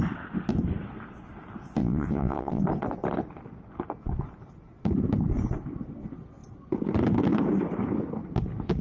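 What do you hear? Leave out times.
Fireworks display.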